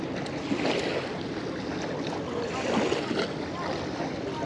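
Small river waves lapping against the shore, with wind buffeting the microphone.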